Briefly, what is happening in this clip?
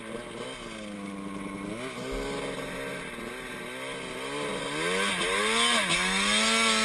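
Turbocharged mountain snowmobile, an M1200 with a Twisted Turbo kit, riding through deep powder.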